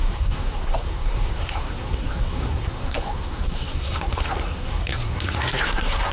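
Water lapping and trickling around a rowed fishing boat drifting on a river, with scattered small splashes and knocks that are thickest about four and a half to five and a half seconds in.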